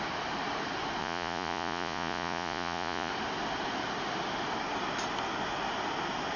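Tia Falls, a tall waterfall, giving a steady rush of falling water that cuts off abruptly near the end.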